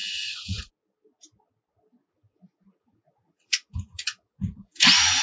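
Cordless drill-driver with a Phillips bit backing out the mounting screws of an electrical outlet: one run stops about half a second in, a few light clicks and knocks follow, then a second, louder run near the end that winds up and back down.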